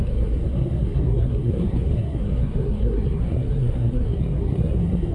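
Renaultsport Mégane's turbocharged four-cylinder engine, heard from inside the cabin, running at a steady pace along with road noise. The sound holds steady, with no lift or gear change.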